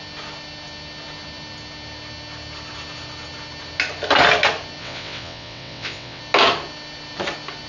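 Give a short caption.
Cardboard being handled and cut into a template over a steady electrical hum.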